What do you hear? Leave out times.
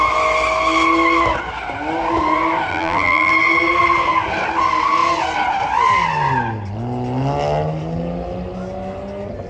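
BMW F22 2 Series coupé drifting: its engine held at high revs, the pitch wavering as the throttle is worked, over the skidding and squeal of the rear tyres.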